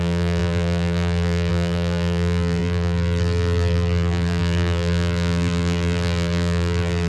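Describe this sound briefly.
A small outrigger boat's (bangka's) inboard engine running steadily under way, with an even, unbroken pitch.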